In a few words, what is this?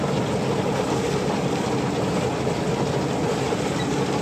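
tractor engine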